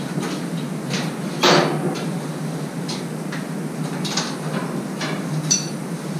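Scattered knocks and clinks of someone handling things at a steam boiler, over a steady low hum. There is one loud knock about one and a half seconds in and a short ringing clink about five and a half seconds in.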